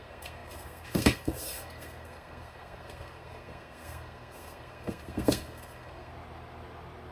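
Large scissors handled on a craft table while trimming lace on a paper card: two short clusters of clicks and knocks, about one and a half seconds in and again about five and a half seconds in, over a low steady room hum.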